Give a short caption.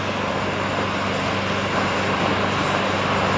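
Steady low hum of a passenger train standing at the platform, over the general noise of a busy station platform.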